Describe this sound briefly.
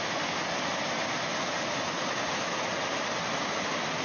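Wild mountain river rushing over rocks and cascading between boulders: a steady rush of white water.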